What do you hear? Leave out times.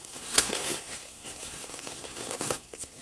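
Plastic wrap and bubble wrap crinkling and tearing as it is cut and pulled apart with a small knife, in irregular crackles with a few sharper snaps.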